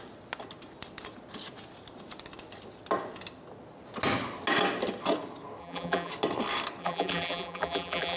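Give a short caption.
Hand ratchet clicking and metal tools clinking as the 14 mm wheel bearing bolts on a rear hub are turned out.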